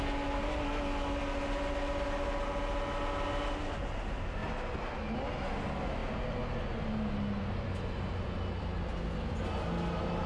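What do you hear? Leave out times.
BMW E30 race car's engine heard from inside the stripped cabin, over heavy road and drivetrain rumble.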